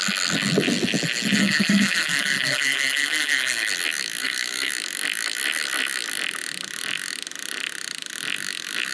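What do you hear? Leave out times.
Spinning reel being cranked to take in line on a bite.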